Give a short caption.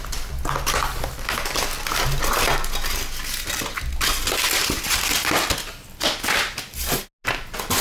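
Cardboard hockey card hobby box being opened by hand and its wrapped card packs pulled out, with rustling and crinkling of cardboard and pack wrappers.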